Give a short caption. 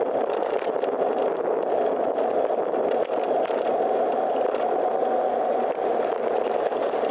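Steady, muffled rushing noise of a bicycle ride on a wet street: wind and tyre noise picked up by a bike-mounted camera.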